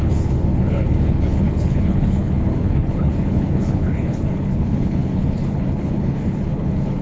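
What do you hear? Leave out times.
Inside a MAZ-103T trolleybus under way: a steady low hum and road rumble.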